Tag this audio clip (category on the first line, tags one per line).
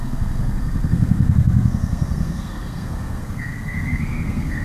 Soundscapes > Nature
meadow
natural-soundscape
nature
phenological-recording
soundscape